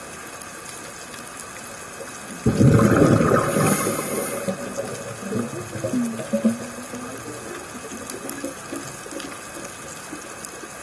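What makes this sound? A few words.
scuba bubbles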